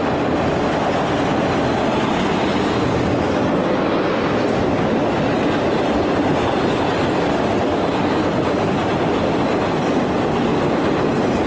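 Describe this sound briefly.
Autorack freight cars of a long train rolling past: a loud, steady rumble and rattle of steel wheels on the rails.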